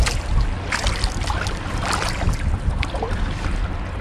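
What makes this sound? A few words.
kayak paddle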